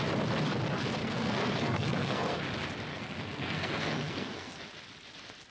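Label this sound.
steam locomotive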